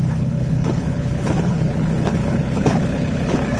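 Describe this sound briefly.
Heavy machine's engine running steadily, with a few sharp metallic clanks.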